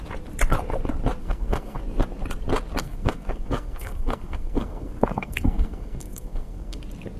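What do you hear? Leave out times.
Close-miked eating: biting into a whole marinated shrimp and chewing it, the shell crunching, with a dense run of small crisp clicks and wet mouth sounds.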